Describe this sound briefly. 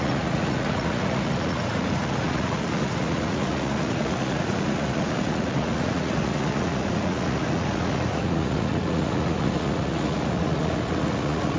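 Several Nuffield tractors pulling trailed Dronningborg combine harvesters, running steadily while harvesting wheat: engines and threshing machinery together.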